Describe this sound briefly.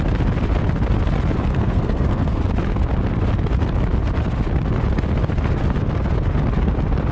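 Wind buffeting the microphone of a camera mounted outside a 2012 Fiat 500 Abarth at speed, a steady low rumble mixed with tyre noise on asphalt.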